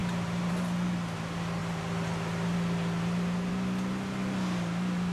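A car engine running at a steady, held speed over a wash of background noise. Its pitch creeps up slightly about four seconds in, then drops near the end.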